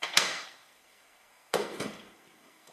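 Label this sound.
pouring water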